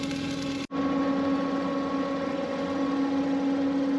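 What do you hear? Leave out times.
Arc welding on the steel plow of a locomotive.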